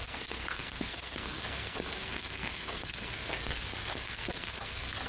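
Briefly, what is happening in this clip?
Waterfall splashing: a steady hiss of falling water dotted with many small, irregular droplet ticks, over a low rumble.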